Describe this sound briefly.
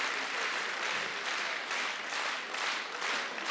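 Large audience applauding.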